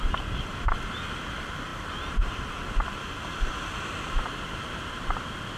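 Muffled rush of shallow surf and wind on the microphone, with irregular knocks and thumps about once a second, the strongest about a second and two and a half seconds in.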